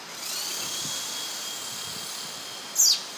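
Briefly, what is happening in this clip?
Blade 120 SR micro RC helicopter flying, its electric motor and rotor giving a thin high whine that dips and rises in pitch as it moves.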